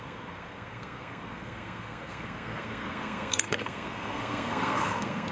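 A road vehicle passing, its noise swelling about four and a half seconds in and then easing, with a couple of small metallic clinks of screws being handled just before that.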